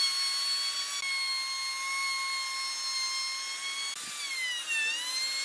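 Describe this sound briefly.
A high-speed electric power tool motor whines steadily while working wood.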